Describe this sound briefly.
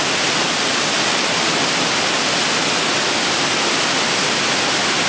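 Waterfall: a steady, unbroken rush of falling water. It is bright and hissy, with little deep rumble.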